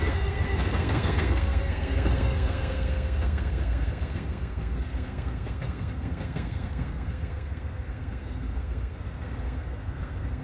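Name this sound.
passenger train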